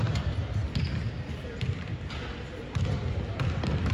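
Basketballs bouncing on a hardwood court in a big arena, several sharp bounces roughly a second apart, with background voices.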